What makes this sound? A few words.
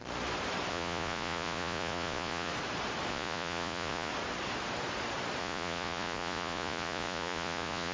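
static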